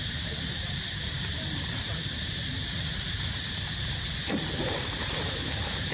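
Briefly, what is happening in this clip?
Steady high hiss of background noise.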